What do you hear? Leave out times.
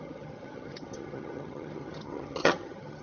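Scissors snipping through loops of yarn: a few sharp snips.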